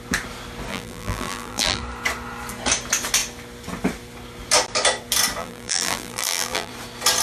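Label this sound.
ratchet wrench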